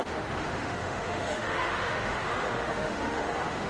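Crowd chatter cuts off abruptly about a quarter second in, giving way to steady city street traffic noise with a low rumble and a few voices of people talking.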